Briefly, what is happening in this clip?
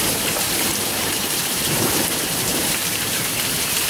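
Hailstorm: hail and rain pelting down in a dense, steady hiss, with a few low rumbles swelling up and fading.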